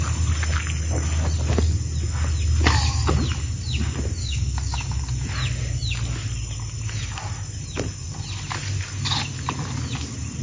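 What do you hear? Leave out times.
Outdoor wildlife ambience: a steady high insect drone with many short, falling chirp calls repeating irregularly.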